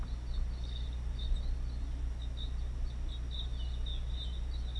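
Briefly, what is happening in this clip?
Small birds chirping and twittering in many quick high notes, over a steady low hum.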